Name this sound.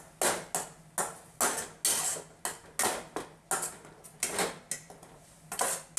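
spatula in pan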